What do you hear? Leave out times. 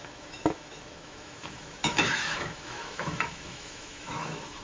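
Chana dal pakodas sizzling as they deep-fry in hot oil, with a metal slotted skimmer stirring and lifting them out, making a few sharp clicks against the pan.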